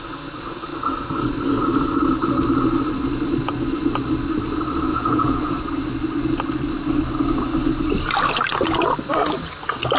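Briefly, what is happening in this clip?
Underwater recording.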